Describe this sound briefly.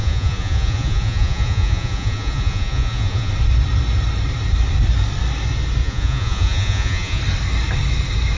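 Wind buffeting the microphone outdoors, an uneven low rumble that does not let up.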